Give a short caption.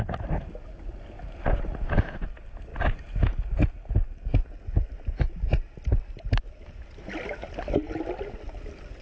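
Water sloshing, gurgling and splashing around an action camera held at the surface, muffled whenever the lens dips under.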